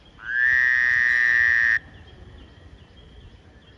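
A loud, buzzy animal call that rises in pitch as it starts, holds steady for about a second and a half and cuts off abruptly, over faint, regularly repeated chirps.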